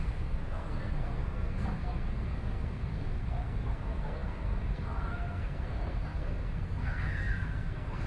Walking through the park, Traffic Sound